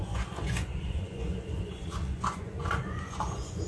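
A few faint clicks and taps of small kitchen containers being handled, over a low steady hum.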